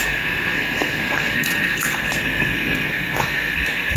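A person chewing a mouthful of food, with a few light clicks of a metal spoon against a plate and a dull thump near the end, over a steady faint hum.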